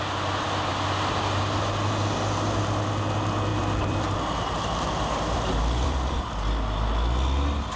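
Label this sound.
dump truck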